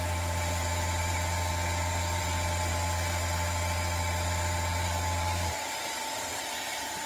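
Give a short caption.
Carpet and upholstery extractor running steadily: a vacuum motor's hiss and whine over a strong low hum.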